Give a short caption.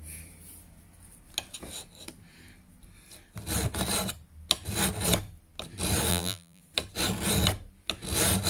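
Hand file rasping across the steel bevel of a Hultafors HY20 felling axe head.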